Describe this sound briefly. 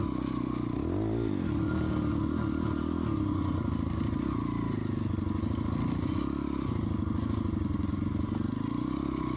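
Small four-stroke pit bike engine heard from the rider's seat while riding, the revs rising and falling again and again as the throttle is opened and closed.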